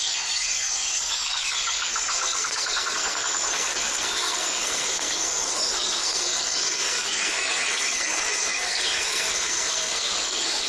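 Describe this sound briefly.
Forest ambience: birds chirping.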